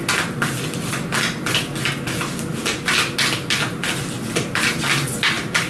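A deck of tarot cards being shuffled overhand by hand: an uneven run of quick card snaps and slaps, about three or four a second.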